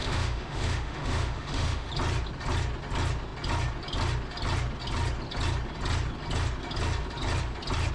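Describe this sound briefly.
Schlüter Super 1250 VL tractor's diesel engine idling with an even, pulsing beat, just after starting.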